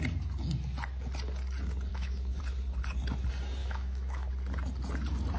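A bully-breed dog chewing pumpkin and lotus root slices with its mouth open: a quick, uneven run of wet smacks and crunchy clicks, over a steady low hum.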